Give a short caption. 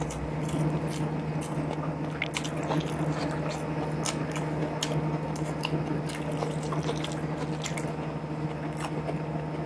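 Close-up eating sounds: a man chewing and biting into boiled chicken, with many small wet mouth clicks and smacks, over a steady low hum.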